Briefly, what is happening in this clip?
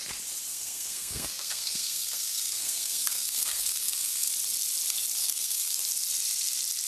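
Silverfish fillets frying in hot butter in a non-stick pan, with a steady sizzle.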